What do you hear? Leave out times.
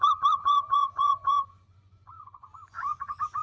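Zebra dove singing.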